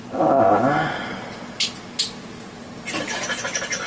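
Two sharp little clicks about half a second apart as a knife pries at a tight plastic fitting on a glass weight, with faint scraping near the end; otherwise near silence after a drawn-out 'uh'.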